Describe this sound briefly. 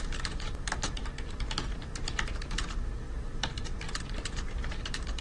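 Typing on a computer keyboard.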